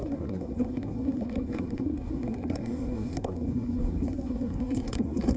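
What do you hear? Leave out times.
Bicycle riding along a trail: steady rumble of the tyres rolling, with a few sharp rattles of the bike over bumps.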